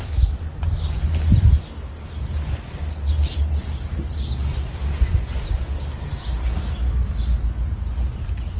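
Grilled kebab meat pushed off a metal skewer onto a plate, with soft handling noises and a dull thump one and a half seconds in. Small birds chirp now and then over a low, steady outdoor rumble.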